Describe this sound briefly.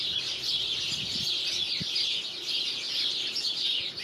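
A large flock of house sparrows chirping all at once in a dense, unbroken chatter.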